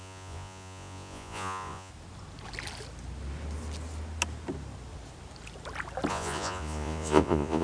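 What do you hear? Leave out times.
Sounds of a small kayak on calm creek water: a low rumble throughout.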